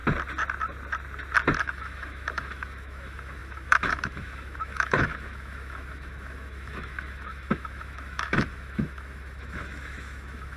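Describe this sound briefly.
Irregular knocks and crunches of charred shed wood being struck and pulled with a long-handled firefighting tool, about half a dozen loud ones among smaller taps, over a steady hiss and low hum.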